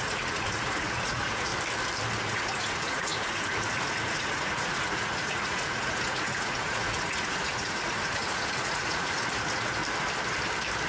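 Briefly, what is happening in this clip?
A steady hiss of rain-like water noise.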